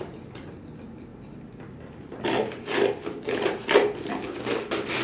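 Drinking a soda through a straw from a foam cup: irregular sucking and swallowing sounds that begin about two seconds in.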